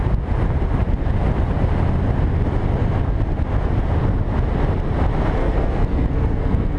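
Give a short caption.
Steady wind rush over the camera microphone of a moving motorcycle at road speed, with the motorcycle's engine running beneath it.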